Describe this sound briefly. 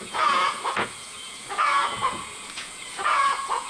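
Hammer driving nails into wooden slats.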